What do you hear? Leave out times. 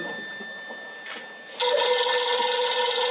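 Telephone ringing in long rings.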